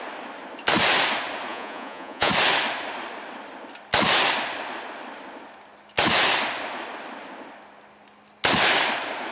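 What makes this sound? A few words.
rifle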